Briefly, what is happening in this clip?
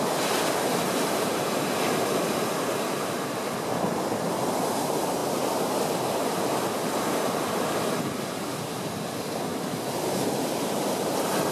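Surf breaking close in and washing up a sandy beach.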